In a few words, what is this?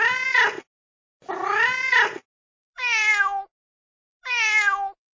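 cat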